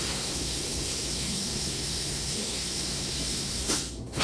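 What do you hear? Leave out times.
Hypertherm plasma cutter's torch cutting sheet metal on a CNC table.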